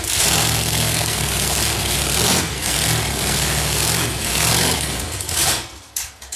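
Big-block Chevy V8 in a 1933 Plymouth hot rod, running loud just after a cold start and revved in repeated blips. The sound falls away sharply about six seconds in.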